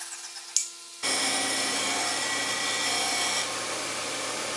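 Bench disc sander running as the end of a turned wooden handle is sanded against the disc, its steady motor hum and grinding starting suddenly about a second in, after a faint hum and a click.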